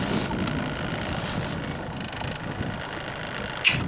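Small fishing boat under way, its motor humming steadily under wind noise on the microphone. There is one sharp click just before the end.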